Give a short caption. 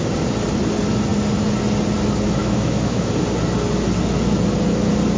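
Heavy printing-plant machinery running steadily: a loud, constant hum with a few fixed tones that holds at one speed.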